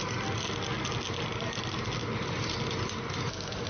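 Hot olive oil crackling and sizzling in a stainless steel frying pan as raw gyoza dumplings are laid in.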